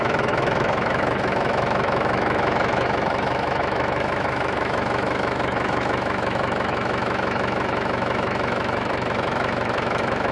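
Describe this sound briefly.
Mahindra compact tractor's diesel engine running under load while it works the front-end loader, lifting a generator in the bucket.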